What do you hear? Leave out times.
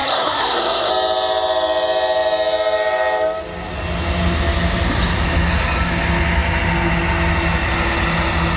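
CSX freight train at a grade crossing.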